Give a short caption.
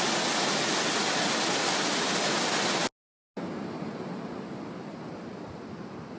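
Cascading waterfall rushing over rock, a steady loud roar of white water.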